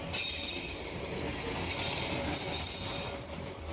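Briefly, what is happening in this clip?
Hanshin 5001-series electric commuter train running over the points and past at close range, its wheels rumbling and squealing.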